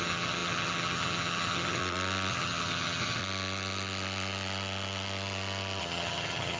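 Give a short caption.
Pulse-jet thermal fogging machine running with a steady, loud buzzing drone.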